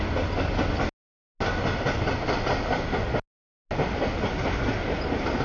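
Double-stack intermodal freight train cars rolling past with a steady rumble of wheels on rail and some clicking over the rail joints. The audio cuts out completely for about half a second twice.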